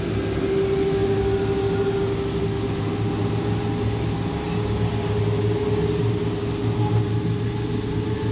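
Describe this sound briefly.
Chinook hay dryer's blower running: a loud, steady hum with a low rumble beneath, its pitch edging slightly upward.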